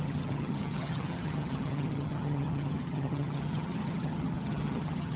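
Steady drone of a motorboat's engine running out on the water.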